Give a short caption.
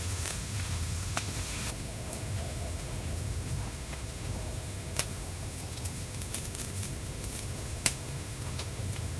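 Small open wood fire crackling with a steady hiss and scattered sharp pops, meat sizzling on the hot stone slab over it.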